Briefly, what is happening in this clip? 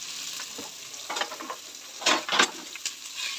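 Chopped vegetables (radish, tomato, onion, carrot, brinjal, green chillies) sizzling in hot oil in an aluminium pot while being stirred with a metal ladle, which clicks and knocks against the pot many times.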